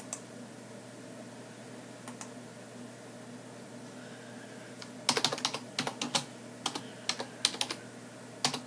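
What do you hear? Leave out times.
Typing on a computer keyboard.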